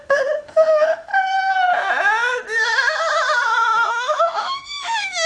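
A high-pitched voice making a few short laugh-like bursts, then long wavering cries.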